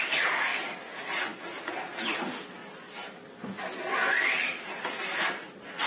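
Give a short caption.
Lie-Nielsen No. 7 jointer plane cutting shavings off a board edge.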